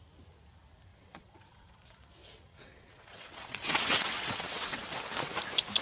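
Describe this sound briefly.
Steady high-pitched insect drone.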